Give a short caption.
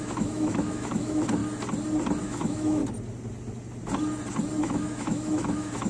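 Epson inkjet printer printing a page: the printhead carriage shuttles back and forth with a steady mechanical whir and rapid clicking.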